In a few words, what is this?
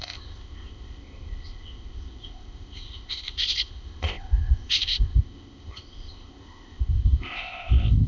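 bird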